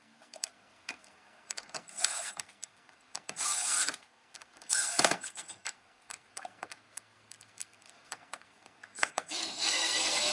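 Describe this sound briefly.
Cordless drill driving self-tapping screws into a metal rail bar in short bursts, with clicks and clatter of small screws and parts being handled between them.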